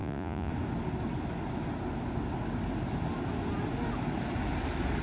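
Trucks and a van driving through shallow floodwater on a road: a steady rumble and rush of engines and water. The low rumble swells near the end, and faint voices sit under it.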